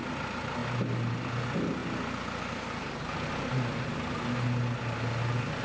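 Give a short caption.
Compact tractor engine running while the loader's freshly resealed bucket cylinder is worked, the low engine tone shifting in short spurts as the hydraulics take the load; this is the first run that purges air from the cylinder and checks it for leaks.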